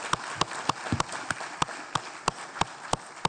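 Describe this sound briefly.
Audience applauding.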